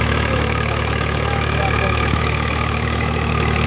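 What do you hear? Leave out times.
Swaraj 744 FE tractor's three-cylinder diesel engine running steadily under load, driving a rotavator through deep paddy mud.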